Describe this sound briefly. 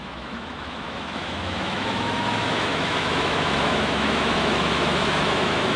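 Motorboat's Volvo Penta D3 190 diesel running at planing speed, a low hum under a steady rushing noise of its wake.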